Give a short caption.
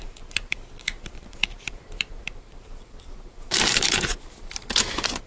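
Toy packaging being opened by hand: a string of small clicks and taps.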